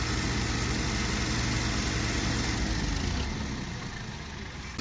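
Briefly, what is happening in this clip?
Diesel engines of two Farmtrac tractors running hard under load, one towing the other and its loaded trolley with a rope.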